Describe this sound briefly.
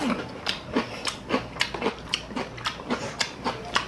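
Eating sounds.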